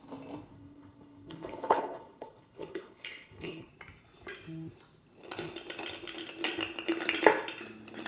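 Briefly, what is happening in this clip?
Oreo cookies clinking against a glass jar and clattering onto a wooden chopping board: scattered knocks as they are taken out by hand.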